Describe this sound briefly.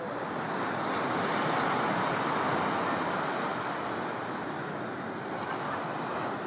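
Ocean surf: waves breaking and washing in, a steady rush of noise that swells and eases in three slow surges.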